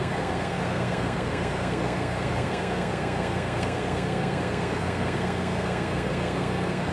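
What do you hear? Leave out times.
Steady low rumble of heavy engines and machinery running continuously.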